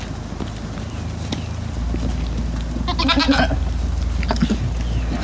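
A goat bleating once, a short wavering call about two-thirds of the way in, followed by a fainter call about a second later.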